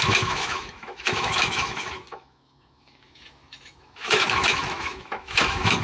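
Honda GX340 single-cylinder four-stroke engine being pull-started with its recoil rope, cranking over in two quick pulls of about a second each, then, after a short pause, a longer spell of cranking near the end. These are first start attempts after its carburettor was cleaned of old fuel varnish and a plugged jet.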